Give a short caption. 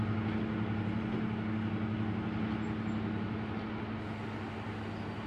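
Class 55 Deltic locomotive's twin Napier Deltic two-stroke opposed-piston diesel engines running under way, heard close up from the cab side.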